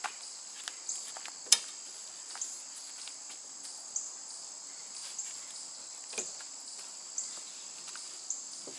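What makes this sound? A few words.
insects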